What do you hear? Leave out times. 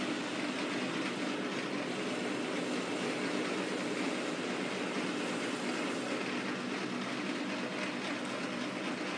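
Metal lathe running steadily while turning an R8 tooling shank under flood coolant: a constant low hum under an even hiss.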